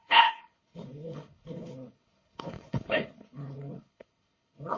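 Old English Sheepdog (bobtail) puppy giving short high yapping barks with low growls in between, at its own reflection in a mirror.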